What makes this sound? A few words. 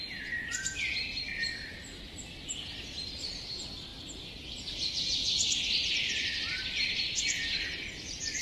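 birds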